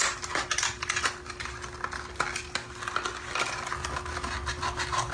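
A small cardboard box being opened by hand: its flap and packaging crinkling and clicking in irregular little bursts, sharpest about a quarter second in.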